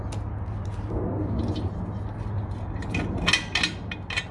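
An Allen key and metal parts clinking and clicking against a motorcycle's metal fairing stay as hands work at it, with a few louder sharp clicks about three and a half to four seconds in. A steady low hum runs underneath.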